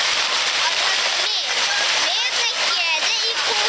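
Steady splashing of a large fountain, its water jets falling into the basin. A child's voice talks over it from about one and a half seconds in.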